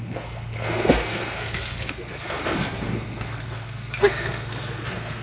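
Pool water splashing and sloshing as a swimmer kicks and strokes through it, with two sharper splashes, one about a second in and one near the end, over a steady low hum.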